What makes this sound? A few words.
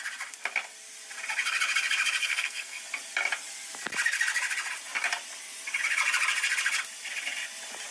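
woodworking tool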